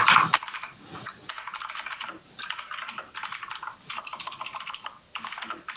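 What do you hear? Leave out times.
Typing on a computer keyboard.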